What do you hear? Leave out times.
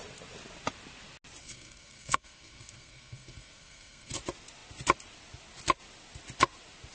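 Pot of calf heart pieces boiling over a wood fire, stirred with a wooden spoon that knocks now and then against the pot.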